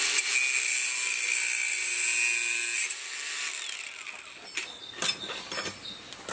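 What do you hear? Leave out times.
Hand tools at work on the metal of a single-cylinder 1115 diesel engine, with scattered clicks and knocks of metal.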